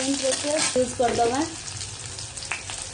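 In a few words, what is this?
frying food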